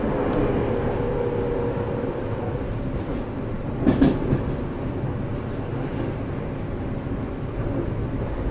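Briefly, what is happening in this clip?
Tobu 9050 series electric train heard from on board, running on the rails with a steady rumble.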